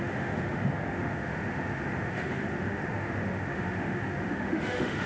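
Sawmill roller conveyor running steadily: the clatter of steel live rollers carrying a squared log, with a single knock about half a second in.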